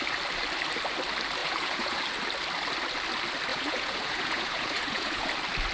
種瓜坑溪, 成功里 - Stream sound
In a small stream
28 April 2016, 10:20